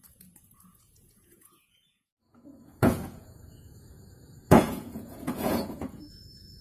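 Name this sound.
gas stove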